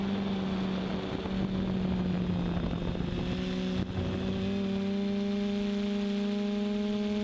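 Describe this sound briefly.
Multirotor drone's electric motors and propellers humming steadily in flight.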